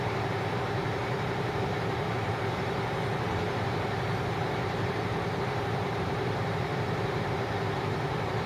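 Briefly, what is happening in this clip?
Fire department ladder truck's diesel engine idling steadily.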